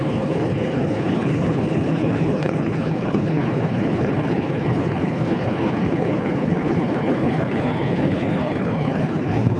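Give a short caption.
Cabin noise of a McDonnell Douglas MD-80 landing: the steady rush of its rear-mounted jet engines and airflow.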